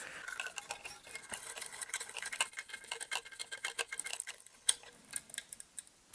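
Hand screwdriver driving a pistol-grip screw home, its ratchet giving faint, quick runs of ticking clicks, with a couple of sharper, louder clicks near the end.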